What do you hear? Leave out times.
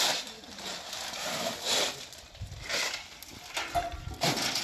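Shovels scraping into a pile of crushed stone chips and the stone being thrown into a tractor trolley.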